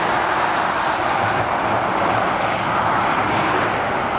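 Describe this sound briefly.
Continuous motorway traffic passing beneath: tyre noise and diesel engines of heavy lorries, including Scania trucks, along with vans and cars.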